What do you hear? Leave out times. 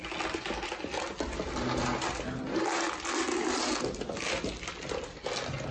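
Month-old Weimaraner puppies scrambling and tussling on blankets: irregular rustling and scuffling of fabric and paws, coming in uneven bursts.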